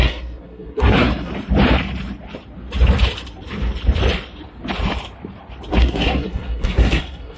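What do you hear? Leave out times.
Sixth-generation Hong Kong double-decker tram running along street track.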